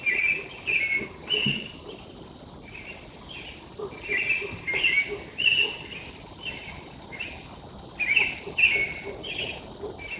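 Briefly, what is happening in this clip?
An unidentified songbird singing in the dark before dawn: short, high phrases in quick runs of several.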